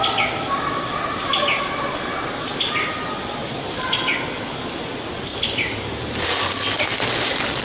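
A bird calls again and again in the woods, one short note that starts high and drops, about once a second, over a faint steady chirring background. About six seconds in comes a brief louder rustle, the loudest sound here.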